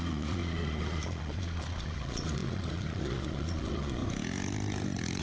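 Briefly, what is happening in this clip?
Small Kawasaki KLX pit bike's four-stroke single-cylinder engine, heard close up from on the bike, its pitch rising and falling again and again as the throttle is worked through the turns.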